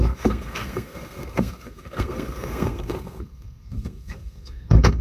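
Handling noise from a camper van's wooden cabinet: a thump, then rustling, then two loud knocks about half a second apart near the end, as the cabinet and its clip-in wooden bar are handled.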